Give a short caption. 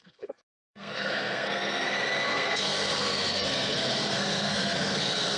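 Clicks and clinks of handling at the saw.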